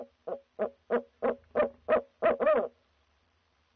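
Male barred owl hooting: a quick run of about eight hoots, roughly three a second, building in loudness, ending on a longer note that falls in pitch.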